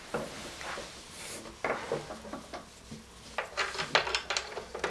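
Light handling clicks and taps at a bench DC power supply as its test leads are connected and its controls set, with a quicker run of clicks in the last second or two.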